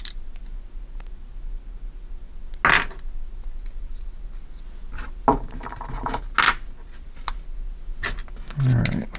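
Small metal clicks and clinks as the parts of a pocket knife and small tools are handled during reassembly of the pivot. The sharpest click comes about two and a half seconds in, a few more follow at uneven intervals, and there is a soft thump near the end.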